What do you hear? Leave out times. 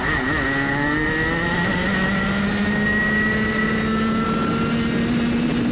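Racing kart engine on a lap, revving up on the straights and dropping off into the corners again and again, heard from on board with wind rumbling on the microphone. A steady high whine runs alongside the engine.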